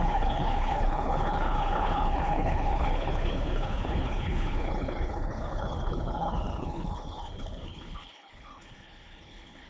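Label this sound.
traffic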